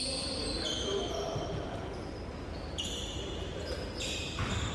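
Basketball game in play: a ball bouncing on the court, with sneakers squeaking in short high-pitched chirps several times and players' voices.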